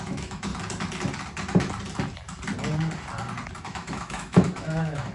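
Scattered clicks and knocks from hands working with objects inside a wooden barrel, the loudest a little past four seconds in, with short quiet voice sounds in between.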